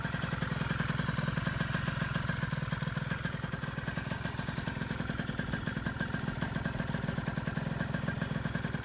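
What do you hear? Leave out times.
Honda Dio scooter engine idling steadily through its newly fitted exhaust pipe, a fast, even run of exhaust pulses.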